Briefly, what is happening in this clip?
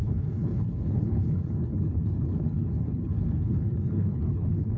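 Steady low rumble of a Boeing 777-200's twin jet engines and the rushing air, heard inside the passenger cabin during the climb after takeoff.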